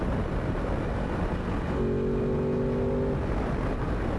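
Ducati DesertX Rally's 937 cc L-twin engine running at road speed, mixed with heavy wind and road noise. A steady droning note holds for just over a second past the middle.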